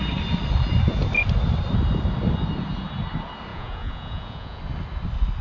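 Wind buffeting the microphone in gusts, over the faint steady whine of an electric RC model autogyro's motor and propeller flying overhead.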